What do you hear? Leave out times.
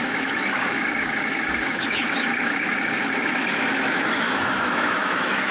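A motorized miniature model tractor runs steadily as it pulls a loaded trailer through mud.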